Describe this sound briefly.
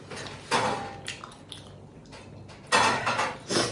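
Dishes and cutlery clinking and scraping in about five separate short bursts during a meal.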